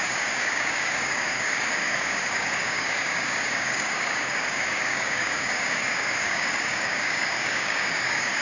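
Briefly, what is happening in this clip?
Mountain waterfall cascading down a steep rock face into a rocky stream: a steady, unbroken rush of falling water.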